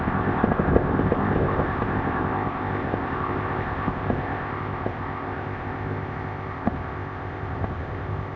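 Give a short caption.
Steady low drone of a car ferry's engines and machinery heard on its vehicle deck while under way, with a faint steady whine above the hum.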